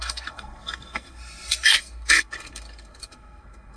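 Easy-open tuna can being opened by its ring-pull: a sharp click, then a few loud metallic clicks and a short scraping tear at about two seconds in as the lid peels back.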